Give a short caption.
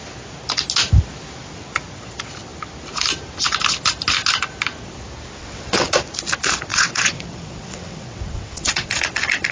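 Small plastic glitter cases being handled and tapped as glitter and sequins are shaken out into a tray: scattered light clicks, taps and short rustling bursts.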